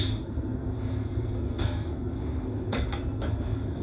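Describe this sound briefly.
Scissors snipping through a wet ponytail: a few short sharp clicks.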